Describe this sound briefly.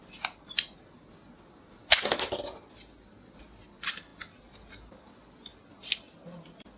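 Plastic toy revolver being loaded, cocked and fired: a string of sharp plastic clicks.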